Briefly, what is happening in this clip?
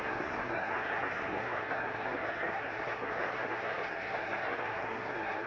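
Pressure washer running steadily, its motor hum under the hiss of the water jet hitting a tractor's engine and bodywork.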